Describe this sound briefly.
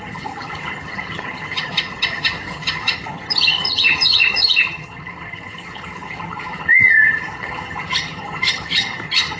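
Caged wambi mini songbird singing.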